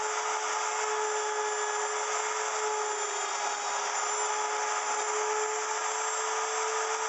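Wood router in a router milling machine running with a steady high whine while it cuts square mortises through a small wooden block.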